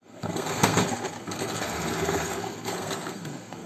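Small electric sewing machine running for about three seconds, stitching through the folded layers of a fabric rose, then stopping.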